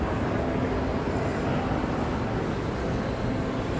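Steady low rumble of a shopping mall's indoor background noise, an even hum with no distinct events.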